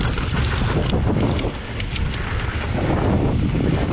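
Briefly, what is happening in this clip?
Wind buffeting the helmet-camera microphone at riding speed, with an enduro mountain bike's tyres rolling over dirt and rocks. The bike keeps up a frequent rattle and knock over the rough ground.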